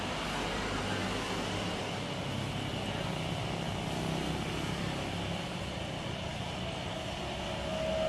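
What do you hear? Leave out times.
Jet engines of a Batik Air Airbus A320 on its landing rollout: a steady rushing noise with a high whine over a low rumble.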